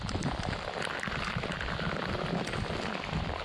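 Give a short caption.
Rain falling on the lake and the boat, a steady hiss with many sharp little drop ticks and a low rumble underneath.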